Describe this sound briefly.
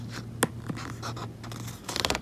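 A paper picture-book page being handled and turned.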